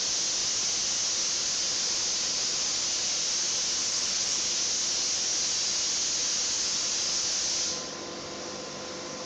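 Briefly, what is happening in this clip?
Gravity-feed paint spray gun hissing steadily as compressed air atomises paint.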